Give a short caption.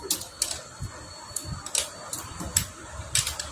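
Steel hand tools clicking and clinking on a Honda Dio scooter's cylinder head as the head nuts are worked with a spanner: scattered short metallic taps.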